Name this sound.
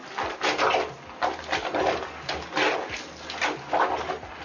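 laundry plunger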